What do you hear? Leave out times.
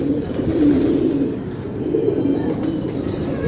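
Domestic pigeons cooing almost without pause, several voices overlapping, with short high chirps of birds heard now and then above them.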